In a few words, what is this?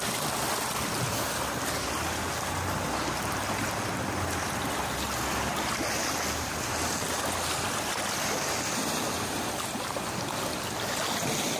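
lapping water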